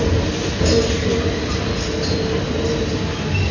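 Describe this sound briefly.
Electric trolleybus running along a city road, heard from inside the cabin: a steady whine from the electric drive over a constant rumble of tyres and road noise.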